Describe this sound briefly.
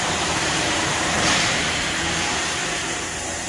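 Trumpf TruMatic L3030 CO2 laser cutting machine running: a loud, steady hiss with humming tones underneath and a few sharp knocks.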